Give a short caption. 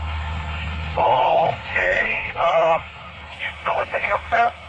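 A distant, thin voice coming through a handheld 2-meter transceiver's speaker in bursts of talk, over a steady radio hiss.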